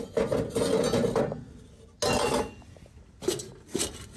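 Tin coffee cans being handled, clanking and scraping against a metal shelf and a wire crate: a run of clatter over the first second and a half, then a few separate knocks near the end.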